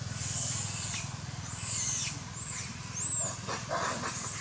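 Macaque screaming in short, high, rising-and-falling squeals, four or five in quick succession, over a steady low rumble, with a few soft thuds near the end.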